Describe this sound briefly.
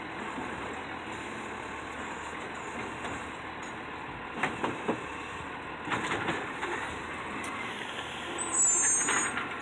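Automated side-loader garbage truck running at the curb while its lift arm dumps a trash cart into the hopper and lowers it again.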